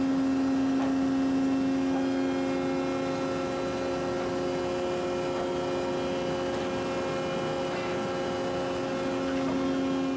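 Hydraulic power unit of an Oak vertical tube expander, a 20 HP electric motor driving a Vickers pump, running: a steady hum and whine holding several fixed tones, with a few faint ticks from the machine.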